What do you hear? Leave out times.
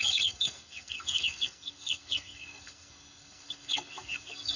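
Chickens clucking and giving short high calls while pecking feed from a metal bowl, with many sharp clicks of beaks striking the bowl.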